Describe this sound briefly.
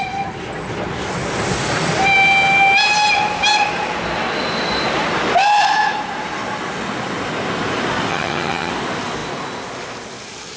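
Steam locomotive whistle.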